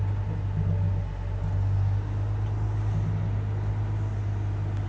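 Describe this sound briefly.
Steady low mechanical drone of a Boeing 777-300ER being pushed back, heard right at the nose gear and tug, with no clear rise or fall in pitch.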